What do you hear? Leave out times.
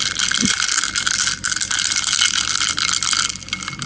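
Ice cubes clinking and rattling in a glass as an iced drink is stirred with a straw.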